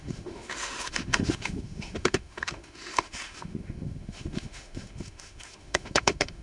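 A spoon stirring and scooping thick wet clay paste in a plastic tray: soft squelching, broken by sharp clicks of the spoon against the tray, with a quick run of clicks near the end.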